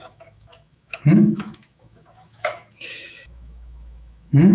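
A man's voice in two short utterances, about a second in and again near the end, with quiet pauses between them.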